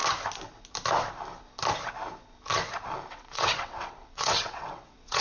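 A large kitchen knife chopping fresh green chillies on a wooden cutting board: about seven even, sharp strokes a little under a second apart.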